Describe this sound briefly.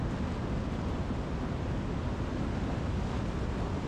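Flooded, swollen mountain river rushing over boulders: a steady, unbroken whitewater rush.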